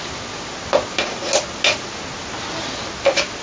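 Plastic squeegee scraping across epoxy-wetted fibreglass cloth, working excess resin off the laminate: about five short, sharp scrapes, four in quick succession and one more a little later.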